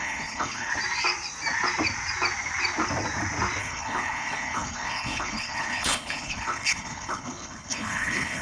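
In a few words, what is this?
air pistol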